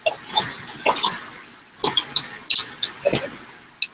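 Stiff plastic window sheet being bent and creased along its score lines: about a dozen irregular sharp clicks and crackles.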